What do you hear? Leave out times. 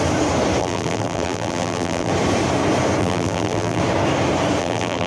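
Cabin noise of an MTR Island Line M-Train under way: a steady rumble and rush of wheels on the rails, at an even level.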